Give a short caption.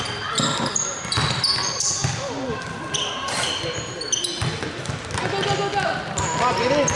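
Basketball bouncing on a hardwood gym floor during live play, with voices calling out across the court, all echoing in a large hall.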